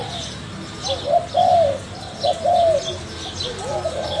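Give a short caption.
Spotted dove cooing over and over in short arched phrases, one phrase after another with brief gaps. Small birds chirp faintly and high-pitched behind it.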